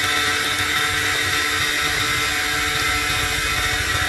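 Small motor of a miniature toy water pump whirring steadily with a constant high whine, as the pump runs and pushes out a stream of water.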